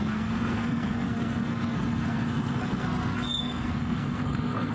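Motor scooter engines running close by as the scooters crawl along at walking pace, a dense low rumble with a steady hum held at one pitch. The sound cuts off abruptly near the end.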